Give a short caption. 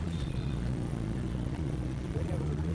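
Steady low rumble of street traffic with motorbike engines running close by, and voices talking faintly in the background now and then.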